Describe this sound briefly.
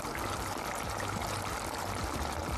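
Breaded chicken cutlets deep-frying in a pot of hot oil: a steady sizzle with many small crackles and pops.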